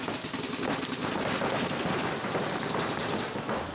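Paintball markers firing in rapid, fast-rattling streams of shots, easing off near the end.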